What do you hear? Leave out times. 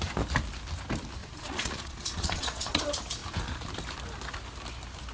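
Glass storm door being opened and let swing shut.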